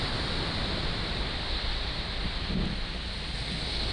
烏石鼻海堤, Changbin Township, Taitung County - Thunder and Waves
Thunder, Waves, Traffic Sound